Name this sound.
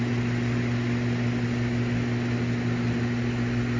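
power plant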